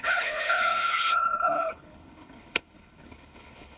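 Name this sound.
rooster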